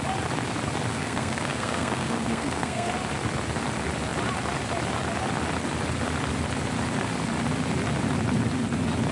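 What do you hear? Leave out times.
Heavy rain falling steadily, a dense even hiss with a low rumble underneath, and faint distant voices now and then.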